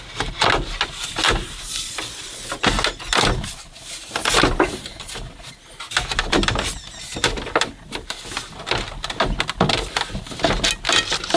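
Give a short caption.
Green bamboo poles knocking and clattering as a chair frame is put together, rails being worked into holes cut in the bamboo posts.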